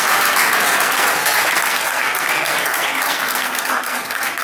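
A small audience applauding, many hands clapping together, tapering off near the end.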